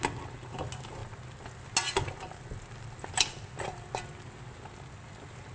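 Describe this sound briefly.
A metal cooking spoon knocks and scrapes against the inside of a stainless steel pot as pork pieces are stirred and turned. The sharp clinks come irregularly and ring briefly.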